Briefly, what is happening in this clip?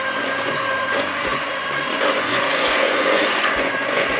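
Electric hand mixer running, its beaters whipping butter icing in a plastic bowl.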